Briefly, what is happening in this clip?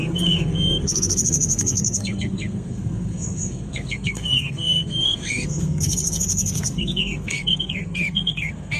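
A tledekan gunung singing.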